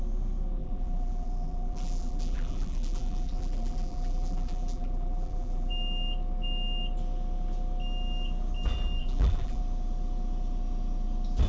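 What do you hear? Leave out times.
City bus engine idling while the bus stands in traffic, heard from inside the bus as a steady hum with a held whine.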